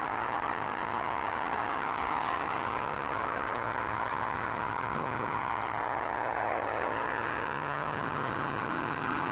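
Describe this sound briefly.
Ferrari 612 Scaglietti's V12 pulling away and accelerating.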